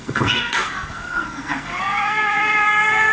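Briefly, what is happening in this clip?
Cats fighting. A few sharp knocks of a scuffle.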